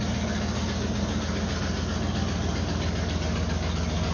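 Idling 454 V8 of a GMC squarebody dually pickup, running steadily and evenly.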